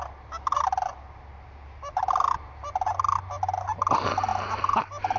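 A pair of sandhill cranes calling together in a run of repeated rolling, rattling bugle calls at two alternating pitches, with a brief rush of noise about four seconds in.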